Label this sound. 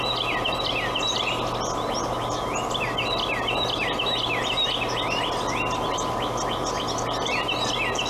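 bird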